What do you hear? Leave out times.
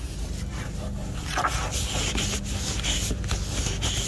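Pages of a paperback planner workbook being flipped and handled by hand, paper rustling and scraping.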